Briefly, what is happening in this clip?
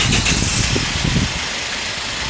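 Street traffic.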